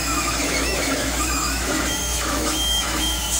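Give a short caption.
Lulzbot TAZ 3 3D printer printing: its stepper motors whine in short on-and-off tones and quick rising and falling glides as the print head and bed move, over a steady low hum.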